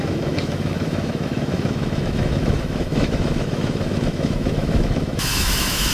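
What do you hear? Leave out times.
Miniature steam traction engines running, with a steady low rumble.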